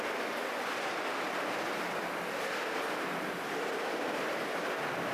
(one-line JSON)
{"title": "Audun-le-Tiche, France - Flooded tunnel", "date": "2015-10-24 07:40:00", "description": "Exploring a flooded tunnel. We are trying to reach another district, but it's impossible because it's totally flooded.", "latitude": "49.45", "longitude": "5.95", "altitude": "407", "timezone": "Europe/Paris"}